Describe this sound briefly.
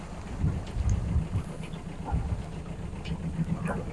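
Sailboat's auxiliary engine running under way.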